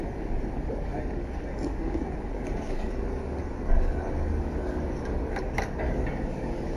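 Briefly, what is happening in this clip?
Small eatery ambience picked up by a table-top camera microphone: a steady low rumble, muffled background voices, and a few short clinks of a spoon against a bowl.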